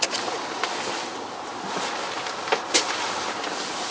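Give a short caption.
A few sharp clicks and knocks from hands handling plastic pipes and fittings around a car's diesel fuel filter.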